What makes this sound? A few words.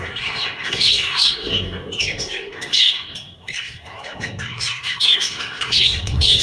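budgerigar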